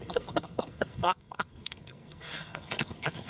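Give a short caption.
A golf iron strikes a flip phone teed up on the grass.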